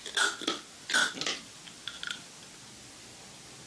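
Two short puffs from a pressurised asthma inhaler, each paired with a sharp gasping breath in, about a second apart, then a few faint clicks.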